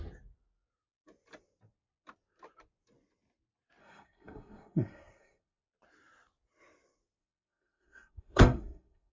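The tail end of the 1971 Chevy Vega's engine cranking, cut off within the first half second, then a few small clicks and handling sounds. One loud thunk of a car door shutting near the end.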